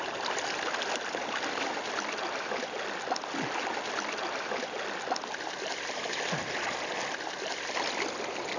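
Fast river rapids rushing steadily around a wading angler, a continuous even hiss of moving water.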